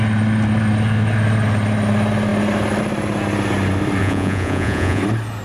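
Peterbilt semi truck's diesel engine running hard at high, steady revs under the load of a weight sled, then letting off about four and a half seconds in. A thin high whistle rides over the engine and slides down as it lets off.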